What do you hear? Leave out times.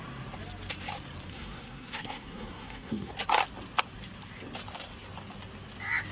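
Handfuls of soft, dusty dirt crumbling between the fingers and dropping into a basin of water, with scattered sharp splashes and crackles over a steady low hum.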